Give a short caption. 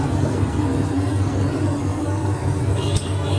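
Steady low mechanical hum of background machinery.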